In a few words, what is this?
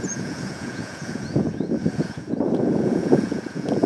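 wind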